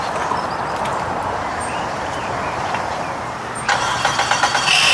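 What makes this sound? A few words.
outboard motor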